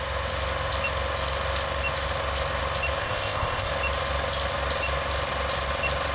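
Old film projector clattering and humming, with a short faint beep once a second: the sound of a film-leader countdown.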